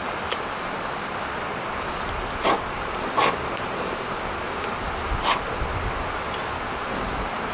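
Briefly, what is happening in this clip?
A steady hiss with a faint, unbroken high-pitched tone like insects over it, and a handful of short sharp pops spread through.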